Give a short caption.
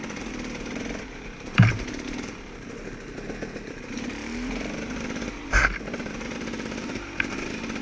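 Off-road dirt bike engine running at low speed, its pitch rising and falling as the throttle is blipped.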